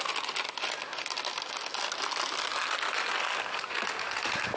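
Dry grass and weeds rustling and crackling close up as someone pushes through them, a dense run of small crackles.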